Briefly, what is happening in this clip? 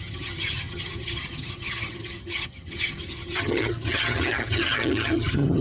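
Water buffalo being hand-milked into a steel bucket.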